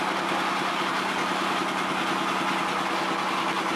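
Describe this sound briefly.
Mechanical oil expeller running: a steady, unbroken machine hum with an even whine.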